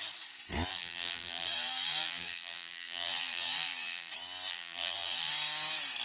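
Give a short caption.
Two-stroke Husqvarna chainsaw cutting into a thick hardwood slab, its engine pitch repeatedly dipping as the chain bogs into the wood and rising again as it frees.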